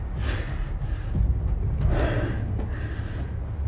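A person breathing heavily: two loud breaths, about half a second in and about two seconds in, over a low steady rumble.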